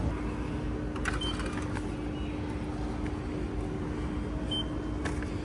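Steady low hum of a train station concourse with one faint held tone, a few light clicks and two very short faint high beeps.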